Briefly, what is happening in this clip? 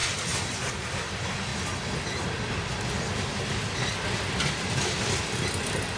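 Freight train of empty coal hopper cars rolling past close by: a steady loud rumble of steel wheels on the rails, with clicking as the wheels cross the rail joints.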